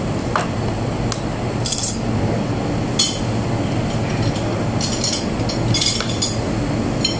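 Flat steel kebab skewer clinking and scraping as chunks of marinated chicken are pushed onto it by hand: a handful of short, sharp metallic clinks scattered irregularly, over a steady low kitchen hum.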